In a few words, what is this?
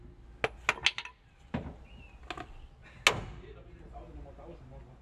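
engine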